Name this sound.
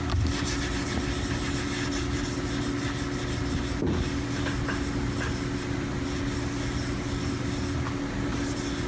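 laptop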